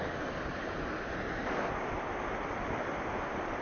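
Fast mountain river rushing over rocks in white-water rapids: a loud, steady rush of water.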